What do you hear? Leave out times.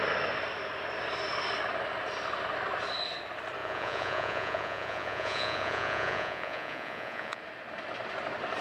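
Class 37 diesel locomotive with its English Electric V12 engine running under power as it hauls coaches past.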